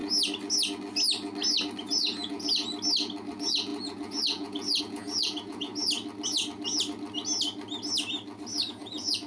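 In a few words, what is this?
chick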